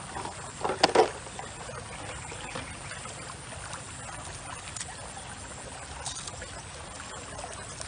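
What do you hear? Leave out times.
Scattered light taps and knocks of a knife and small ingredients being handled on a wooden cutting board.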